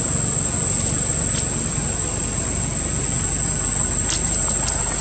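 Steady outdoor background noise: a low rumble under a constant thin high-pitched whine, with a few faint chirps about four seconds in.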